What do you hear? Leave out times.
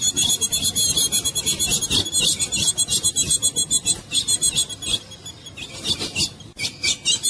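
Female ultramarine grosbeak (azulão) giving a fast run of harsh, high, rasping call notes.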